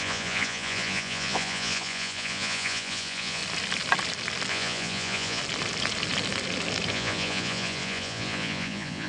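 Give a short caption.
Food frying in oil in a pan over a campfire.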